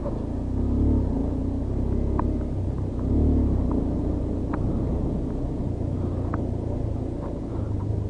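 Motorcycle engine running at low revs while ridden slowly over a rough, sandy off-road track, swelling briefly twice, with scattered light clicks and knocks.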